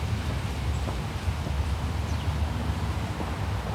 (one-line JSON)
{"title": "Grüntaler Straße, Soldiner Kiez, Wedding, Berlin, Deutschland - Grüntaler Straße 57a, Berlin - Soldiner Kiez' quiet corner next to Prenzlauer Berg", "date": "2012-10-04 16:18:00", "description": "Grüntaler Straße 57a, Berlin - Soldiner Kiez' quiet corner next to Prenzlauer Berg. Besides faint noises from an allotment colony there are only some passers-by to be heard and the S-Bahn (urban railway) at regular intervals.\n[I used the Hi-MD-recorder Sony MZ-NH900 with external microphone Beyerdynamic MCE 82]\nGrüntaler Straße 57a, Berlin - Eine stille Ecke im Soldiner Kiez in direkter Nachbarschaft zum Prenzlauer Berg. Außer gedämpften Arbeitsgeräuschen aus der nahen Kleingartenkolonie sind hier nur gelegentlich Passanten zu hören, und natürlich die S-Bahn in regelmäßigen Abständen.\n[Aufgenommen mit Hi-MD-recorder Sony MZ-NH900 und externem Mikrophon Beyerdynamic MCE 82]", "latitude": "52.56", "longitude": "13.40", "altitude": "45", "timezone": "Europe/Berlin"}